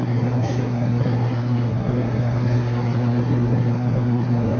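Steady low hum of indoor machinery, unchanging in pitch and level, over a faint even background hiss.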